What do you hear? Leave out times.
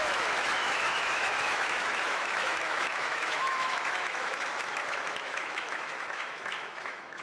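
Audience applauding.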